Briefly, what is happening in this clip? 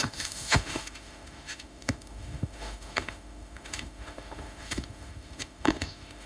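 Wood campfire crackling, with irregular sharp pops, a few of them much louder than the rest.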